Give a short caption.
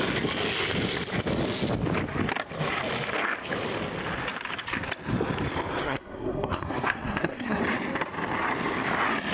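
Skateboard wheels rolling on rough asphalt: a steady rolling noise, with sharp clacks of the board now and then.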